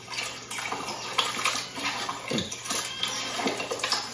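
Wet squelching and sloshing of mutton pieces being mixed into a thick curd marinade in a bowl, with a few small clicks.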